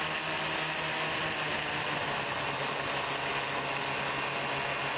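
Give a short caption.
Remote-control blimp's propeller motors running close by, a steady whine of several tones.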